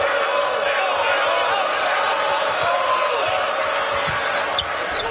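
Basketball being dribbled on a hardwood court over the steady murmur of a large arena crowd during live play.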